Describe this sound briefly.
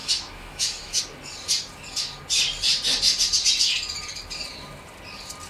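A budgerigar warbling and chirping.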